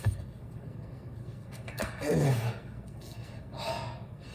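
A short wordless vocal sound about two seconds in, falling in pitch, between faint clicks of things being handled on a countertop, with a brief soft hiss near the end.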